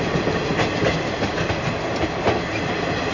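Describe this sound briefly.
C12-class steam tank locomotive working hard with its train: a regular beat of exhaust chuffs.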